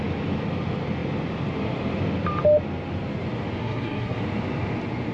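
Steady engine and drivetrain hum inside the cab of a John Deere 8R 370 tractor pulling a grain cart. About two and a half seconds in, the cab display sounds a short two-tone alert beep, a higher tone then a lower one, as MachineSync and AutoTrac disengage.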